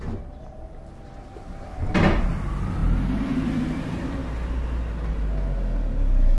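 A motor vehicle passing close by, a low rumble with a hiss that swells and then fades near the end, with a sharp knock about two seconds in.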